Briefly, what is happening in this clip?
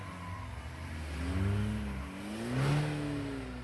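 An off-road 4x4's engine revving up and down repeatedly.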